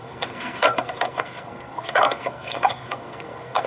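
A small hand wrench clinking and clicking against the lug nut caps of a steel truck wheel as they are tightened, in a handful of separate sharp clicks.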